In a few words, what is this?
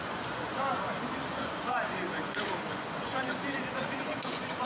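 voices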